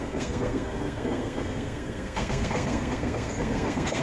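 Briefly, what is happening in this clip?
Running noise inside motor car MoHa 203-122 of an ex-JR 203 series chopper-controlled electric multiple unit: a steady rumble of traction motors and wheels on rail.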